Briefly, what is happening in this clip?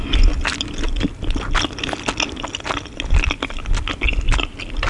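Close-miked chewing of chewy Korean rice cakes (tteokbokki) in spicy sauce: dense, irregular mouth sounds in three long spells.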